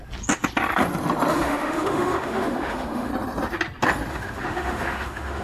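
Skateboard dropped onto asphalt with a few sharp clacks about half a second in, then its wheels rolling on the asphalt, with one sharp clack of the board about four seconds in.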